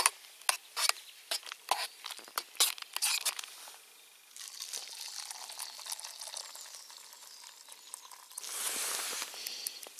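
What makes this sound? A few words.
spoon in mug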